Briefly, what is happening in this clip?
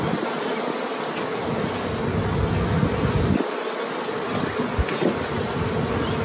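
Honeybee colony buzzing at an open hive: a steady hum.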